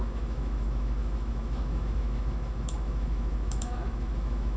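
Computer mouse clicking: one click near three seconds in, then a quick pair of clicks about a second later, over a steady low electrical hum.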